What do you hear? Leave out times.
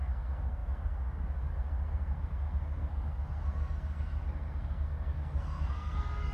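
Wind noise on the microphone, a steady low rumble.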